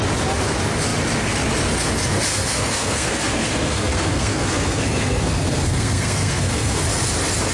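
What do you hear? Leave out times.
Double-stack container freight train passing close at speed: the steady, loud noise of its wheels and cars running along the rails.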